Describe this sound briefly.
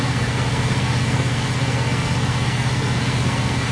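Steady low machine hum, unchanging throughout, with most of its weight in a low drone.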